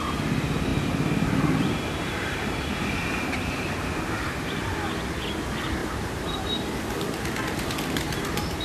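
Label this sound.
crow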